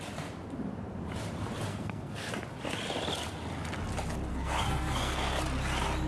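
Tamiya Bigwig RC buggy driving over rough ground: uneven bursts of tyre and drivetrain noise.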